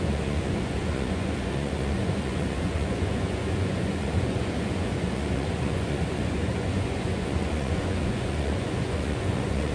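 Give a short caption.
Long subway-station escalator running, heard while riding down it: a steady, even, low-pitched drone with a faint hum.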